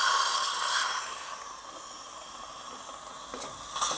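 Dental surgical suction hissing and slurping in the mouth while the socket is rinsed of tooth fragments. It is loud at first, drops to a quieter hiss after about a second and a half, and swells again near the end.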